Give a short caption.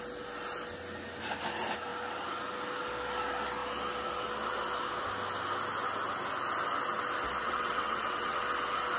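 Vacuum cleaner running steadily, its hose sucking coffee grounds out of an espresso grinder's burr chamber: a rush of air over a steady motor whine.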